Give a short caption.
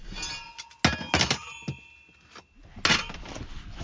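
Debris being swept and scraped out of a brick stove's firebox.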